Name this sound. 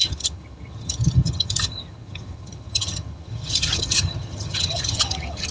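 cast net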